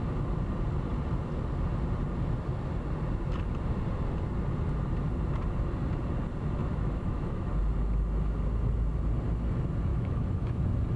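Steady rumble of a car driving, heard from inside the cabin. The low rumble gets heavier about seven and a half seconds in.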